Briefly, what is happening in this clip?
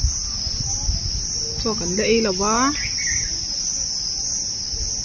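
A steady, high-pitched insect chorus, faintly pulsing, running unbroken throughout.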